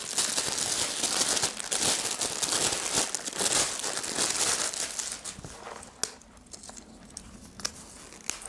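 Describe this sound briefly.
Clear plastic packaging bag crinkling and crackling as a cap is unwrapped from it by hand.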